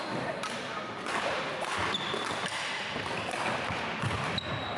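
Badminton rally: sharp racket hits on the shuttlecock and brief squeaks of shoes on the wooden court floor, over the echoing din of other games in the hall.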